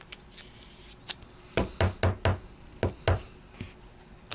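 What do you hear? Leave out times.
Sharp knocks of a rigid plastic card holder (top loader) against the table as a card is put into it.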